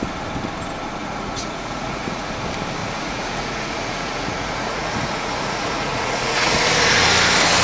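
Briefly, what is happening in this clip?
Street traffic: a steady roadway hum.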